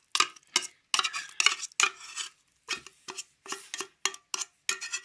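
A metal spoon scraping and knocking against the inside of an opened tin can as tuna is scooped out, a quick run of short clinks and scrapes, about two or three a second.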